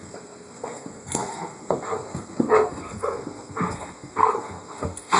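Two golden retrievers play-fighting, with a run of short, irregular dog vocalizations starting about half a second in, roughly two a second.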